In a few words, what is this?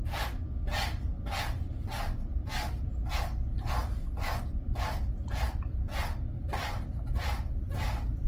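grooming brush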